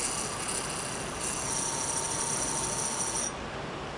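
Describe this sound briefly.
Milling machine running steadily.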